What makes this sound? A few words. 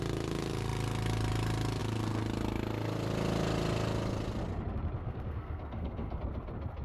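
boat engine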